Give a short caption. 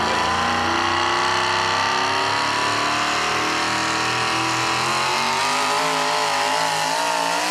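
Modified Ford pickup truck's engine running hard under load as it pulls a weight-transfer sled.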